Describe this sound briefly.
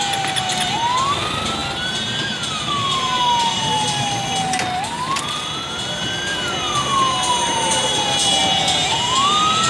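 Emergency-vehicle siren wailing: each cycle rises quickly.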